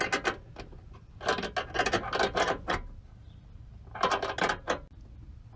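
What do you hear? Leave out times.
Socket ratchet clicking in short rapid runs as it tightens a bolt on a battery tray. There are four runs with pauses between them.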